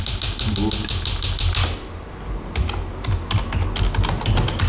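Typing on a computer keyboard: a fast, even run of about a dozen keystrokes in the first two seconds, then slower, softer key presses.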